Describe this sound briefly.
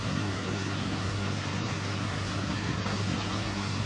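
Cessna 152's four-cylinder Lycoming engine droning steadily at approach power, heard inside the cockpit with rushing airflow noise.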